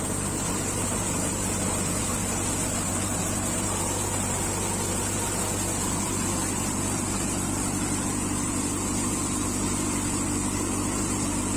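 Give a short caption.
Multicrop thresher running steadily, a constant low machine hum with a steady high hiss over it, unchanged throughout.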